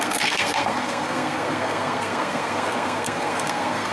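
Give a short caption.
Small metal and ceramic TIG torch parts handled by hand.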